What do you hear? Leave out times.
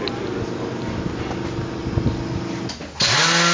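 Coats tire changer mounting a stretched 225/45-15 tire onto a 15x9 wheel: the machine's motor hums, its pitch rising and falling as it works.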